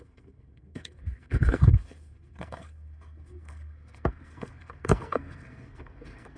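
Cardboard mailer box being opened by hand: a cluster of loud knocks and scrapes about one and a half seconds in as the lid flap is lifted, then the small paper product boxes packed inside are shifted, with a couple of sharp taps and light rustling.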